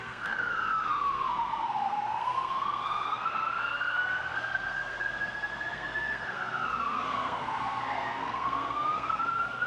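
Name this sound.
siren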